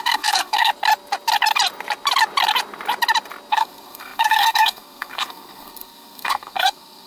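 Steel tool of a Swiss Army–style pocketknife scraping out an old pocketknife's handle, metal on metal, in a quick run of short high squeaks, then two more squeaks near the end.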